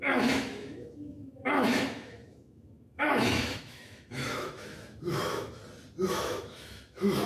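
A man's forceful breaths out, one with each repetition of a barbell upright row: about seven sharp exhalations, coming faster toward the end of the set.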